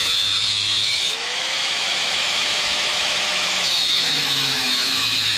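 Power saw cutting through the wooden board of a kayak transom, running steadily under load.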